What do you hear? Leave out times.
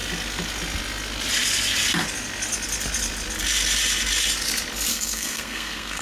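High-torque metal-geared hobby servos of a robot arm whirring in short bursts as the arm moves slowly through a recorded sequence. A few sharp clicks.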